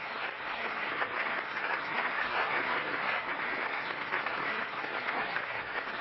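Audience applauding, building over the first second or two and easing off near the end.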